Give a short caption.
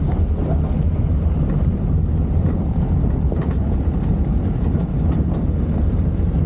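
A vehicle driving along a dirt road: steady low engine and tyre rumble, with scattered light clicks.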